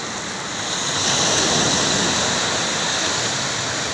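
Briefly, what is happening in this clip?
Small surf breaking and washing up a sandy beach.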